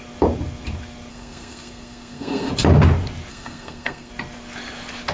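Turbo 400 center support being worked down onto the planetary gear train by hand, metal on metal: a knock about half a second in, a short rub ending in a loud clunk about three seconds in as it seats, then a few light clicks.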